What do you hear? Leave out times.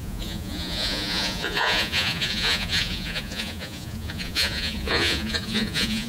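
A fork cutting through a slice of cream-filled sponge roll cake, with soft tearing of the sponge and a few light clicks of the fork against the ceramic plate.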